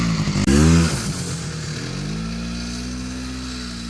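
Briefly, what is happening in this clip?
Snowmobile engine running as the machine moves off across the snow, its pitch rising and falling with the throttle.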